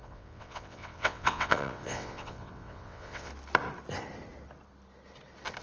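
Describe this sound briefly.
Small sharp taps of a hand-held percussor knapping a flint piece against a wooden bench, striking flakes off its edge. The taps come irregularly, some singly and some in quick clusters.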